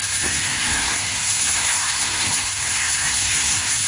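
Paneer cubes in a creamy yogurt sauce sizzling in a nonstick frying pan as a silicone spatula stirs them, a steady hiss over a low hum.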